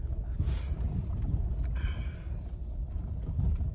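Jeep driving, a steady low rumble of engine and tyres heard inside the cabin, with a brief hiss about half a second in.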